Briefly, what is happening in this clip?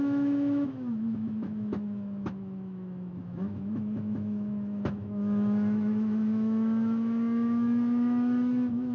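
Honda Civic EP3's K20 four-cylinder engine running under load on the move. Its pitch climbs and sags smoothly with the throttle and drops or jumps sharply at gear changes, several times.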